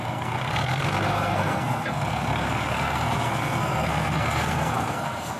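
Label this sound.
tractor engine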